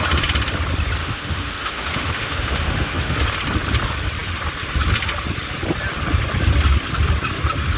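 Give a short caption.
Inside a moving bus: steady low engine rumble and road noise, with frequent light clicks and rattles.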